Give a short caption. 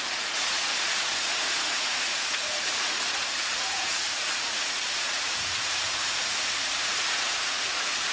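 Fire hose spraying water onto a burning fire: a steady, loud rushing hiss.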